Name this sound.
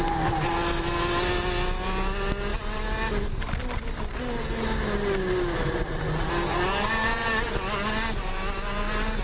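racing kart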